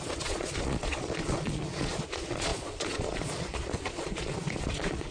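Footsteps on a forest floor of dry leaf litter and twigs, irregular steps with a few sharper clicks.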